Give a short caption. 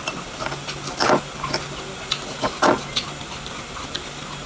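Metal fork clinking and scraping against a ceramic salad bowl as salad is picked up: a scatter of sharp clicks.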